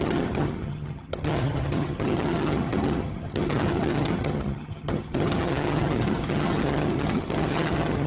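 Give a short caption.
Fireworks shells bursting in a near-continuous barrage of booms and crackles, typical of a display's finale, with only a few brief lulls. It is loud enough to hit the ceiling of the phone's microphone.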